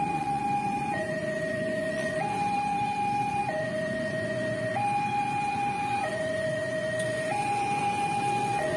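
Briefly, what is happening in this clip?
Railway level-crossing warning alarm from the crossing's loudspeaker.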